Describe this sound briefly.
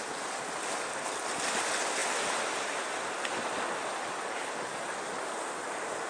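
Small sea waves washing in over rocks and foaming around a boulder, with wind buffeting the microphone.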